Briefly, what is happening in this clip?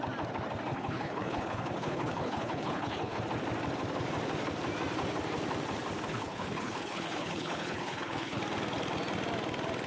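Long-tail boat engine running steadily at close range, a fast, even chugging that continues throughout.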